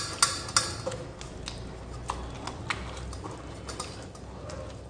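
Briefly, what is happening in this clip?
Steel mesh strainer clicking against a steel bowl while tamarind pulp is rubbed through it by hand.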